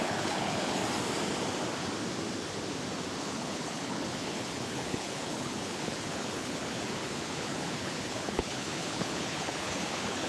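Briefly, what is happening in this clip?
Waterfall.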